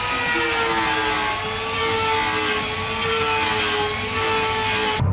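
Electric power carving tool running on ice with a steady, slightly wavering high motor whine and a grinding hiss. The whine cuts off suddenly near the end.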